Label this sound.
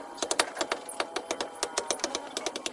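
hatchet chopping wood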